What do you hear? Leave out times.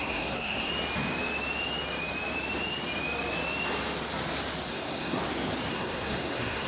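Bakery bread-crate stacking line and roller conveyors running: a steady, loud machine noise.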